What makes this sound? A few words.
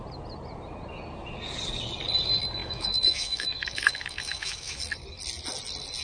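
fishing reel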